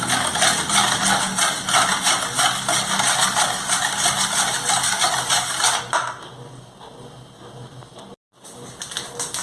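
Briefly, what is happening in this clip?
Wire whisk beating a thin, watery mixture in a stainless steel bowl: rapid, continuous clicking and scraping of the wires against the metal.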